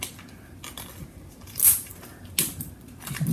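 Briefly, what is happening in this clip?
Plastic wrapping and capsule of L.O.L. Surprise toys being unwrapped by hand.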